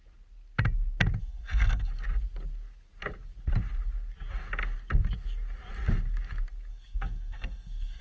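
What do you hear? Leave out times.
Handling noise in an inflatable kayak: a run of knocks, thumps and rustling as a steel vacuum flask is pulled out and handled against the boat.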